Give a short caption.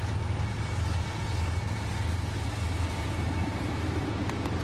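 GE ES44AC diesel-electric locomotives hauling a freight train past at close range.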